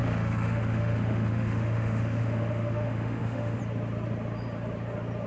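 A car driving away after passing, its engine hum and road noise fading steadily, with faint high bird chirps every second or so.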